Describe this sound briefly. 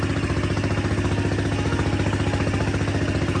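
Outrigger fishing boat's engine running steadily under way, a constant low drone that holds the same pitch and level throughout.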